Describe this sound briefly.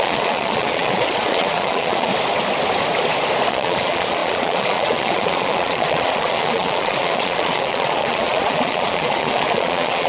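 Shallow creek flowing over and around rocks, a steady, even rush of running water.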